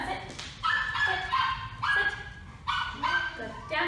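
A Presa Canario giving a series of about five short, high-pitched whining yips.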